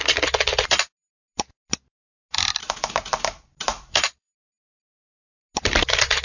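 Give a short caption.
Computer keyboard typing in quick bursts of key clicks, four runs of typing with two single clicks between them.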